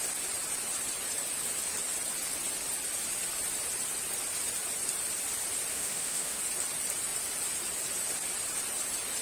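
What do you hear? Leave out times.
Heavy rain falling steadily, an even, unbroken hiss with a brighter high edge to it.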